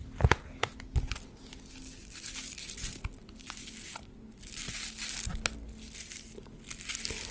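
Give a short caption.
Small paper packets of Easter egg dye crinkled between the fingers, one in each hand, close to the microphone.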